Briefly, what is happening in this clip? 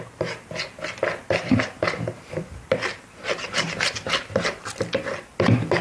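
Spoon stirring glue, soap and borax water in a plastic bowl.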